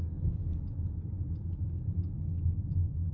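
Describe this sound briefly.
Steady low rumble of a car driving, heard inside the cabin: engine and road noise, with a few faint ticks.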